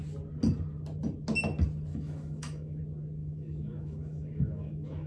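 Action of a Pietta 1873 Great Western II single-action revolver being worked for a trigger-pull gauge reading: a sharp click at the start and a series of light mechanical clicks as the hammer is cocked, then a sharp snap of the hammer dropping on a dry fire at the very end.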